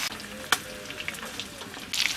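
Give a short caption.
Marinated chicken leg pieces deep-frying in hot vegetable oil and ghee in an aluminium kadai.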